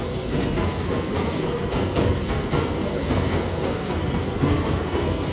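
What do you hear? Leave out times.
R211A subway car running in the tunnel, heard from inside the car: a steady rolling rumble of wheels on rail.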